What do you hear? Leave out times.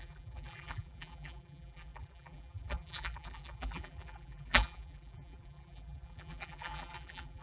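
A cat licking and chewing wet food out of a plastic food puzzle: scattered short clicks and wet mouth sounds against the plastic, in irregular clusters, over a steady low hum.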